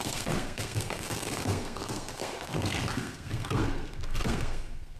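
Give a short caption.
Power tool cutting through the boat's fiberglass, a dense rasping noise broken by many irregular knocks and thumps.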